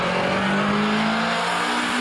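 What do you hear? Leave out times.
Small hatchback race car's engine revving hard, its pitch climbing and dropping again and again as it shifts gear and lifts off for the cones.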